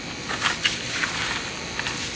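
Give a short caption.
Scattered short scrapes and taps of a broom and plastic dustpan on concrete, sweeping up burnt debris, over a steady low background rumble.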